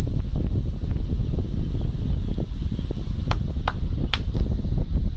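Heavy wind buffeting on the microphone, a loud low rumble that rises and falls. Three sharp clicks come close together about three and a half seconds in.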